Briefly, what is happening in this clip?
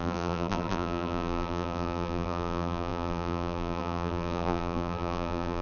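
Stockholm metro train running steadily, heard on board.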